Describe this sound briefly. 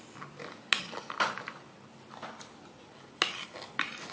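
Close-miked eating: chewing and crunching of pomegranate seeds.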